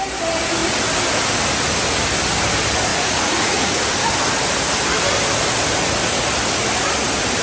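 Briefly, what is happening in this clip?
Artificial waterfall pouring down a rock wall.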